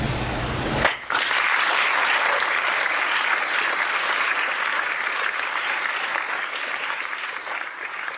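Audience applauding, with a sharp click about half a second in; the applause then fades away slowly.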